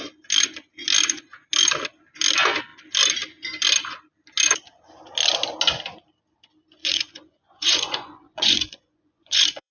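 Socket ratchet wrench clicking in repeated short strokes as it turns a bolt through a steel bracket on a truck frame, about one to two strokes a second, with a brief pause about two-thirds of the way through.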